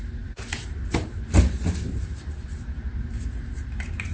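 A few light clicks and knocks of small plastic cups being handled, the loudest about one and a half seconds in, then a couple of fainter ticks.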